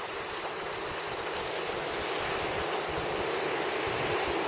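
Heavy rain pouring down, a steady hiss of the downpour splashing into puddles on waterlogged ground.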